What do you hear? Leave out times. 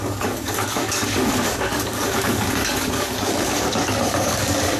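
Meat grinder motor running with a steady hum while hard-candy lollipops are crushed in the auger, giving a dense, irregular cracking and rattling crunch.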